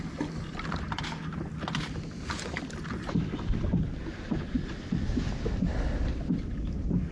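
Water lapping against the hull of a fishing boat, heard as short, irregular low knocks that become more frequent in the second half. A low steady hum runs under the first half, with a few sharp clicks.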